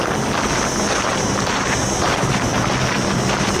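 Footsteps crunching on a sandy, gritty hillside path, irregular steps about two to three a second, with a faint steady high insect buzz behind them.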